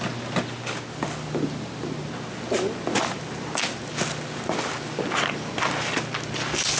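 Scattered footsteps and light knocks and rustles of handling, with a sharper tap near the end, over a steady low hum.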